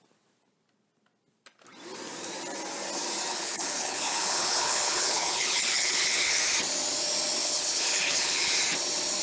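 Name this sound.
vacuum cleaner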